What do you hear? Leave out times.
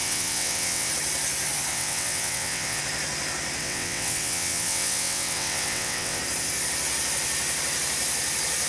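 Large sawmill band saw running steadily while a log is fed through its blade.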